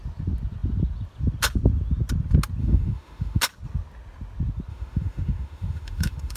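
Hand-forged iron mid-17th-century door lock worked by hand: its spring-loaded sliding bolts snap back with sharp metallic clacks, several times, the loudest about one and a half and three and a half seconds in, over a low rumble.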